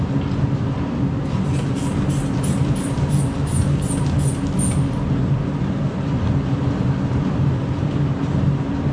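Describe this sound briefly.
Motorised treadmill running steadily with a person walking on it: a constant low motor and belt drone.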